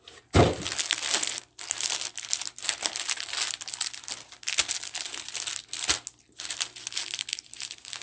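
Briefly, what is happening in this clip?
Plastic packaging and paper crinkling and rustling as items are handled and unwrapped, with two brief pauses.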